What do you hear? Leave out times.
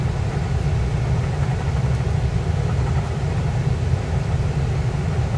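A dollar coin scraping rapidly back and forth over a scratch-off lottery ticket, rubbing off the coating in a steady, dense scratching. The coating is a little tough to scratch off.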